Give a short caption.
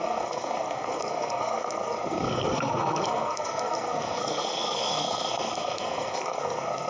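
Scuba diver breathing through a regulator, recorded underwater.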